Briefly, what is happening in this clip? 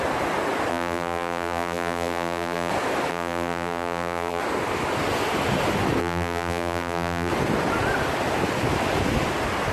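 Sea waves washing onto the beach as a steady roar, with wind buffeting the phone's microphone.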